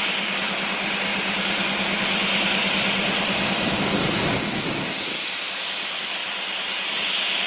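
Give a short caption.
Union Pacific diesel-electric freight locomotives running as they move past, with a steady engine hum under a dense hiss of wheel and rail noise.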